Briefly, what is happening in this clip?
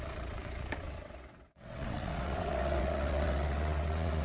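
Off-road 4x4's engine running and revving, its pitch shifting up and down, with four abrupt breaks where the sound cuts off and resumes.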